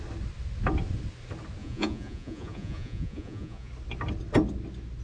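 A few sharp metal clicks and knocks as the hitch pin is worked into place in an aluminium gooseneck hitch, the loudest near the end, over a low rumble of wind on the microphone.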